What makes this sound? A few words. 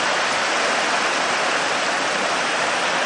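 ocean surf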